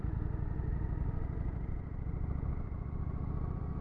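Kawasaki Vulcan 900's V-twin engine running steadily as the motorcycle rides through a turn, with wind noise on the microphone.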